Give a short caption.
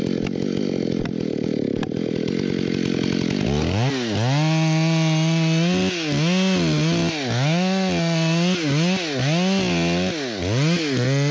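Stihl MS 661 two-stroke chainsaw running at full throttle in a white fir cut.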